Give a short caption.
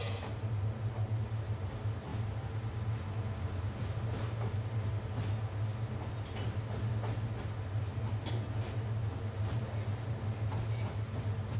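Steady low rumble of the gas burner under a large pot of stir-fried spaghetti, with scattered small pops and crackles from the food cooking in it.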